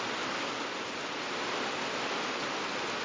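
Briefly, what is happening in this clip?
Steady heavy rain.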